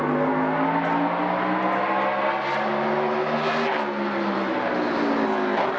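Toyota Camry NASCAR stock car's V8 engine accelerating on the far straight, loud and echoing. The engine note climbs steadily for about four seconds, then falls away.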